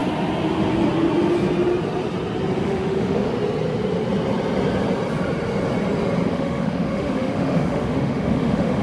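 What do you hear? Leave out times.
Tokyo Metro 8000 series subway train pulling out along an underground station platform. Its motors whine up in pitch as it gathers speed over a steady rumble of wheels on rail.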